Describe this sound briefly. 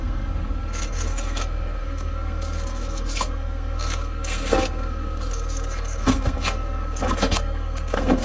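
Honda Element's four-cylinder engine idling steadily while snow and ice are scraped off the car in many short strokes.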